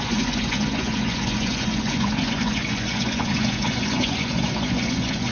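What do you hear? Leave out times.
Water from hoses pouring and splashing steadily into a concrete fish pond as it is refilled with fresh water, with a steady low hum underneath.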